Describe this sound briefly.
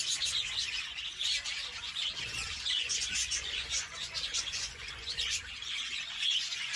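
A large flock of budgerigars chattering and chirping without pause, many overlapping high calls blending into a steady din.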